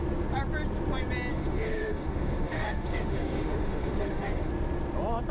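Steady drone of a semi truck's diesel engine and tyre noise heard inside the cab at highway speed.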